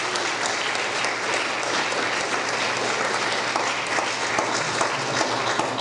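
Audience applauding: dense, steady hand-clapping that fades out near the end.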